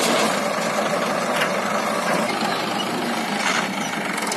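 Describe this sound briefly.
Diesel engines of a backhoe loader and a Mahindra 575 DI tractor running steadily, with a few sharp knocks now and then.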